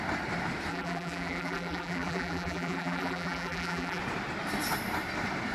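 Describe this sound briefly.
Passenger coaches of a train rolling past close by: a steady, loud rumble of steel wheels running over the rails.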